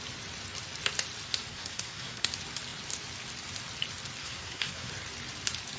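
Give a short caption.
Marker pen drawing lines on paper, with the hand handling the sheet: scattered small clicks and scratches over a steady background hiss.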